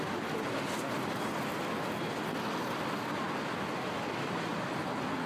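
Steady rumble of city traffic, with a faint knock about two and a half seconds in.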